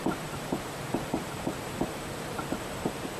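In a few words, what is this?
stylus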